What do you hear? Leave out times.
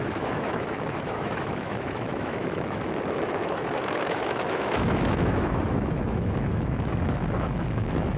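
Wind rushing over the microphone of a motorcycle at road speed, with the motorcycle's engine and tyre noise underneath.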